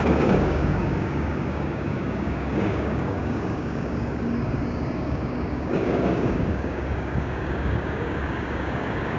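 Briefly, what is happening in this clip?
Road traffic.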